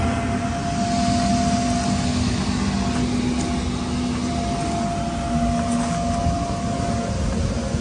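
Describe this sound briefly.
Electric inflatable blower running steadily as it fills a bounce house: a constant motor whine over a low rush of air.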